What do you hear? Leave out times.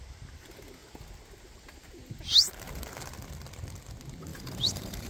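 A flock of domestic pigeons taking off and flying up from a loft roof, wings flapping, with wind on the microphone.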